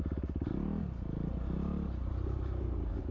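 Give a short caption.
Honda CRF250RX dirt bike's single-cylinder four-stroke engine running hard as it is ridden along a rough trail, the revs rising and falling with the throttle, with scattered knocks from the bike over the rocky ground.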